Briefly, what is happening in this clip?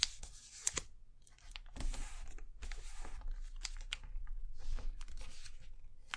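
A sheet of paper rustling and crackling as it is folded and creased by hand, in irregular bursts of crisp clicks and crinkles.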